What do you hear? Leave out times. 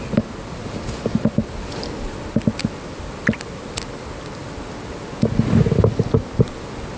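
Clicks, taps and soft knocks of a plastic syringe and bait tub being handled close to the microphone while the syringe is loaded with gel bait, scattered irregularly.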